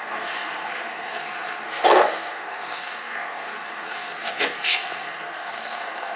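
Wet wipe rubbing softly on a glazed tile floor, with one sharp knock about two seconds in and two lighter knocks about four and a half seconds in.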